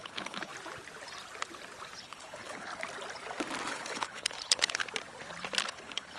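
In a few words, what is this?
plastic packaging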